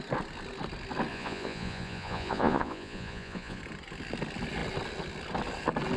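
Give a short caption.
Mountain bike riding a dirt singletrack: tyre noise on the dirt with frequent knocks and rattles from the bike over roots and bumps, rising and falling with the terrain.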